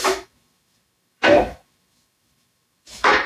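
A wooden hook cane knocking against a wooden wing chun dummy three times, with the loudest knock near the end.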